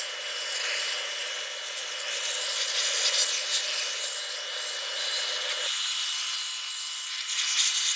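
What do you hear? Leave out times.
Hot-water pressure washer jet spraying on a backhoe's steel frame and loader arm, a steady hiss of spray and steam.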